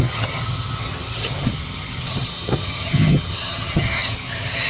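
A steady low hum with faint hiss and a few light taps, and a dull bump about three seconds in.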